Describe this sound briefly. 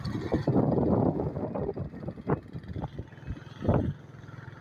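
A vehicle ride.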